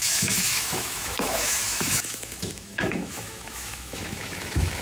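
Raw turkey pieces sizzling in a hot refrito in a pot as a wooden spoon stirs them, with a few sharp knocks of the spoon against the pot. The sizzle is strongest for about the first two seconds, then dies down.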